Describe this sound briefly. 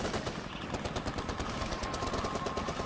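Sustained, rapid gunfire from automatic weapons: a long hail of bullets with shots following each other too closely to count.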